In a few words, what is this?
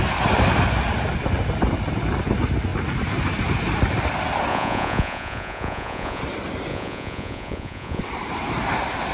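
ocean waves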